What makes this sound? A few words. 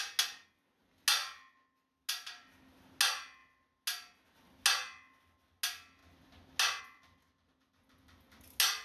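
engine hoist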